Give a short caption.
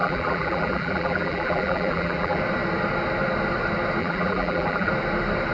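Clothes dryer running steadily: an even whirring hiss with a few faint steady hum tones, unchanging throughout.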